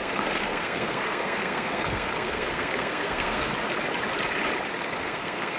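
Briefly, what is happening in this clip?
Rocky mountain stream rushing and splashing over stones, a steady rush of water.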